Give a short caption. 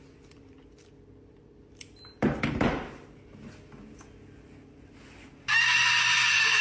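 A couple of dull thuds on a wooden floor.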